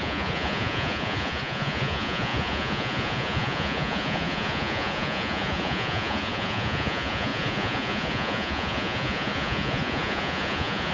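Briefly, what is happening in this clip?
Fountain water spilling over a curved wall and running through a shallow pebble-lined channel: a steady rush of splashing water, with a low hum underneath.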